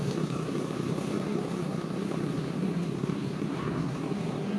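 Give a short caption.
Steady low hum of a motor vehicle engine.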